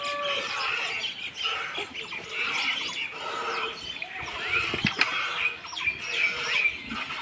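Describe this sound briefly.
Milk squirting into a pail in a steady rhythm as a cow is milked by hand, with many birds chirping.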